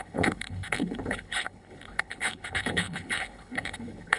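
Canoe paddles stroking through the water: repeated splashing pulls about once a second, mixed with sharp clicks and knocks of paddles and gear against the hull.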